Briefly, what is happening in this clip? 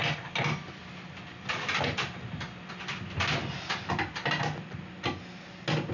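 Irregular metallic clicks and clanks of a hand wrench on the motor's mounting bolts and steel bracket of a washing machine, as the motor is loosened to slacken the drive belt.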